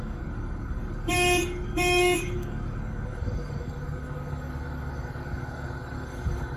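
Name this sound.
emergency buzzer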